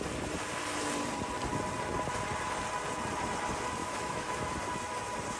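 Steady wind noise on a moving microphone, with the rolling of wheels on a tarmac road underneath.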